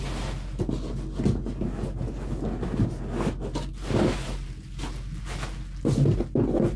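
Large cardboard guitar shipping box being turned and handled: cardboard scraping and rustling, with a quick run of knocks and thumps on the box near the end.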